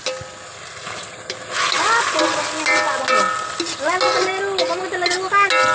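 Chopped greens sizzling in hot oil in an aluminium pan, starting about one and a half seconds in, while a metal spoon stirs them, knocking and scraping against the pan so that it rings with each strike.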